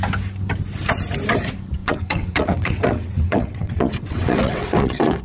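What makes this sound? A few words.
carpentry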